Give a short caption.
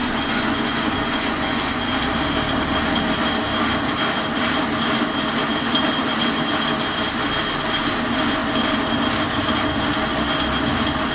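Metal lathe turning a steel bar, the cutting tool taking a steady cut: a continuous grinding, hissing cut over the machine's running noise, with a thin high whine held throughout.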